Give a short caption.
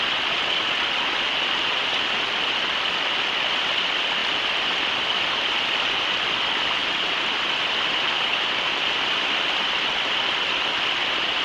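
Brooks River rushing steadily, an even hiss of moving water.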